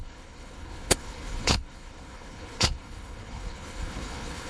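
Airsoft DMR (designated marksman rifle) firing three sharp shots spread over about three seconds, with a single thinner click between the first two. Under it runs a steady low rumble of wind on the microphone.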